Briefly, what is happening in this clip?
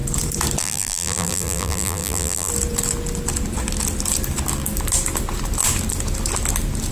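Small cardboard Tomica toy-car box handled and opened by hand: light crinkling and rustling with sharp clicks of the card.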